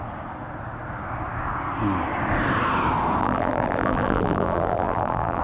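A vehicle passing on the road: a broad rush of tyre and engine noise that swells about one and a half seconds in and stays loud.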